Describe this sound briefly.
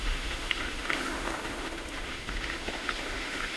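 Mountain bike rolling over a rough, rocky trail: a steady crunch of tyres on gravel with many small clicks and knocks of the bike rattling.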